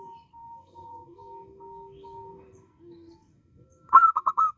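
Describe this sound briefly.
Zebra dove (perkutut) calling.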